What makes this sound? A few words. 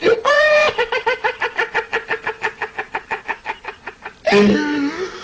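laughter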